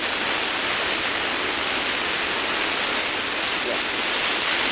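Steady, even hiss with no rhythm or distinct tone, stepping up slightly less than half a second in.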